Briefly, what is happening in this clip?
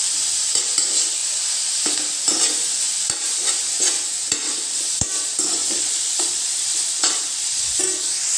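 Food sizzling in hot oil in a pan, a steady hiss with scattered scrapes and clicks of stirring.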